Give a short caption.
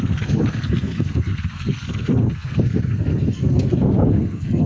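Wind buffeting the phone microphone.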